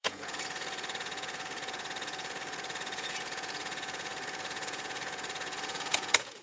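Film projector running: a steady mechanical whirr with a fast, even rattle and a faint hum. It starts with a sharp click, and two loud clicks near the end come just before it fades out.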